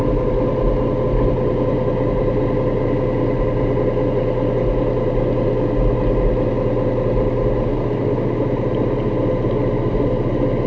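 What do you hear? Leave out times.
Steady engine hum heard underwater through the camera housing, with several held tones over a low rumble and no change in speed.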